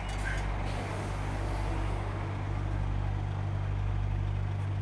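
Scania truck's diesel engine idling close by: a steady deep hum that cuts in abruptly at the start.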